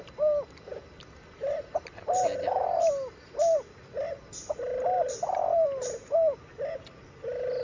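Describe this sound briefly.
Doves cooing over and over, a steady run of short arched coos, with short high chirps from small birds mixed in.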